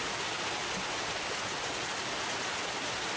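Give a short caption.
Water rushing through a small concrete channel.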